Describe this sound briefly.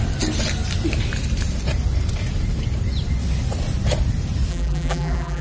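Goat hide being pulled by hand off a hanging carcass: faint tearing and rustling of skin parting from the flesh.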